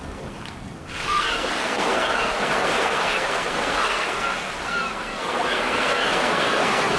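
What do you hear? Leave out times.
Surf washing in and drawing back in two long swells.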